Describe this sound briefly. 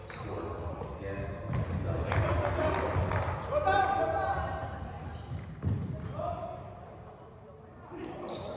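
A basketball game in an echoing gym: a ball bouncing on the hardwood court again and again, with players' footsteps and shouting voices.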